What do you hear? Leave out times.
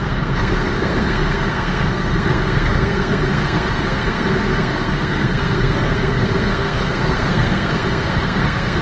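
Lexmoto ZSX-F 125 cc motorcycle being ridden at a steady speed, its engine running evenly with no change in revs.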